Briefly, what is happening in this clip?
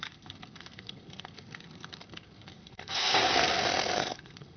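Bonfire crackling and popping steadily.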